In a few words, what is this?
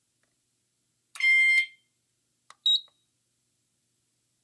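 fire alarm horn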